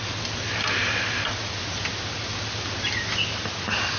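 A few faint, sharp ticks of a wooden cotton swab tapping and rubbing on a CD changer's plastic laser pickup sled as old grease is wiped off it, over a low steady hum.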